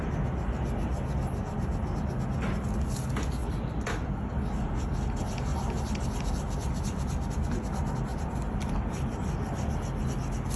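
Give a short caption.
Pencil scratching on origami paper in many quick, short strokes as a tiger's eyes are drawn and shaded in.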